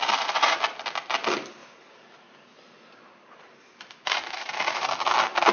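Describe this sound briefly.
Knife blade slicing through the woven backing of a rolled carpet in two drawn cuts, each a dry, scratchy run of fine rapid ticks.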